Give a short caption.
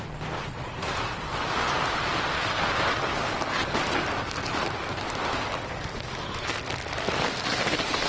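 Rustling and crinkling of a woven plastic sack being handled, wrapped around a bundle of scallions and pushed into a bamboo basket.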